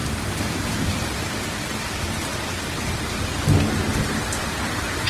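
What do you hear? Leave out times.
Steady rain hissing throughout a thunderstorm, with several low rolls of thunder.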